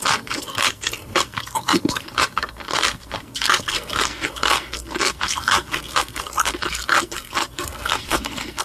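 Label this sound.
chewing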